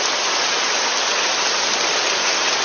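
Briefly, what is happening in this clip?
Steady hiss of water, strongest in the highs, with scattered small drop-like ticks.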